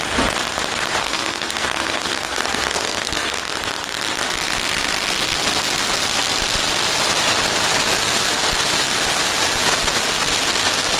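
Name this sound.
firecrackers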